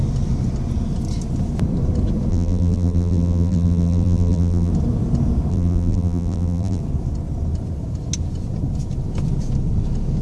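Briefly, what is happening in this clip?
Steady low rumble of a car's engine and tyres while driving, heard from inside the cabin, with a few faint clicks.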